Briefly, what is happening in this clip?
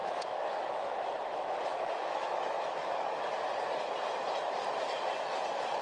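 Freight train of container flat wagons and covered goods wagons rolling past at speed: a steady rolling rumble with the wheels clicking over rail joints.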